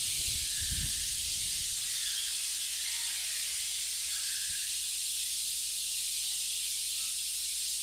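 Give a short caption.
Steady background hiss of a phone microphone recording, with no speech.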